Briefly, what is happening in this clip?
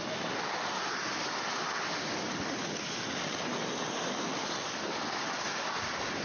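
Skis scraping and hissing over packed, chopped-up piste snow while skiing downhill, mixed with wind rushing over the microphone.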